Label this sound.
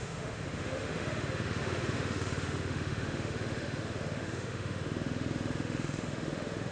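engine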